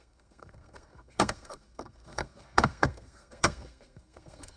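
Plastic dash trim strip below the radio of a 2021 Ford F-150 being pried off, its retaining clips letting go in a series of sharp snaps and clicks. The three loudest come about one and a half, three and three and a half seconds in.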